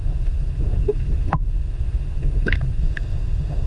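Muffled underwater sound from a camera held below the surface: a dense low rumble of water against the housing, with small bubbling blips and scattered clicks, and one sharp click about one and a half seconds in.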